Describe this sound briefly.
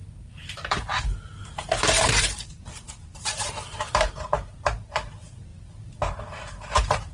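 Irregular clicks and light knocks of small parts, wires and tools being handled on a workbench.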